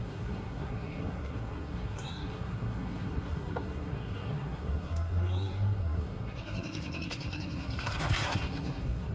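Birds calling: a short rising chirp repeated every few seconds, and a buzzy trill about six seconds in. A little after that comes a brief burst of noise, the loudest sound here, over a steady low background rumble.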